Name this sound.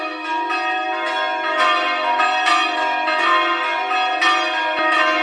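church bell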